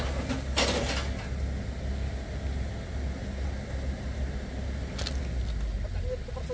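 Large truck engine running low and steady, with a short hiss about a second in and a fainter one a little after five seconds.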